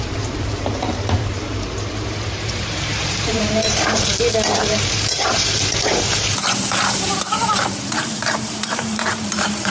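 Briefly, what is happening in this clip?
Potato slices sizzling as they fry in a steel wok, with a metal spatula scraping and clinking against the pan as they are stirred.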